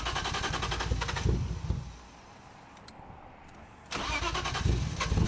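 BMW E30's swapped-in M52 straight-six being cranked on the starter in two tries: a fast, even chugging for about two seconds, a short pause, then a second go starting about three and a half seconds in. The engine is hard to start and is waiting on a proper tune.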